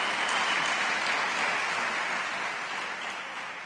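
Congregation applauding, the clapping fading away steadily toward the end.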